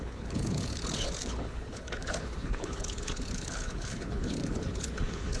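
Large big-game trolling reel being cranked, its gears and ratchet clicking in quick irregular ticks over a steady low rumble.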